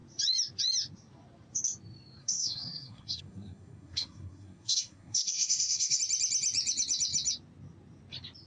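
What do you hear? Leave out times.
Olive-backed sunbird singing.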